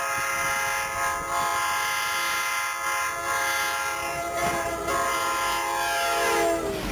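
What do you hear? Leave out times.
New Jersey Transit GP40PH-2B locomotive 4213's air horn held as one long blast through the crossing.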